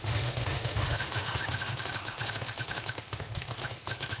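Paintball marker firing in rapid strings of sharp pops: one long string from about a second in, a short pause, then another string near the end.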